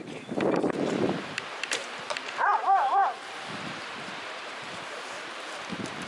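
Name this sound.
dog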